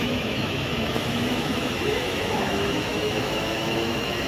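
Class 701 Aventra electric multiple unit pulling away from a station, with its wheels running on the rails and its electric traction motors whining. The whine climbs in pitch about halfway through as the train gathers speed.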